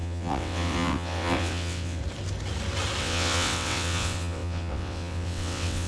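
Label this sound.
wet sponge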